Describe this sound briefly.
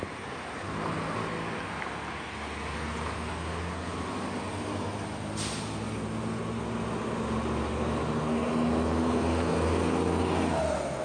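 Street traffic: car engines running and passing at low speed.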